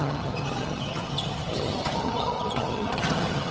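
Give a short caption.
Indoor volleyball being played in a large hall.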